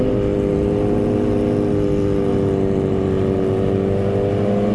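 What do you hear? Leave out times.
Motorcycle engine running under way.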